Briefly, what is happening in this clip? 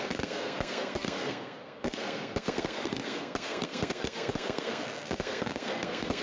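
Aerial fireworks display in full barrage.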